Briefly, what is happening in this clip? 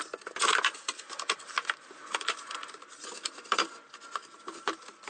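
A stationary woodworking power tool runs in two short stretches.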